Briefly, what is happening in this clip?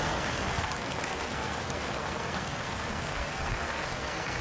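Rainwater running over a flooded street and along a curb, with rain falling.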